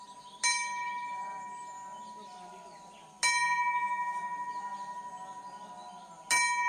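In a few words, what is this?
bell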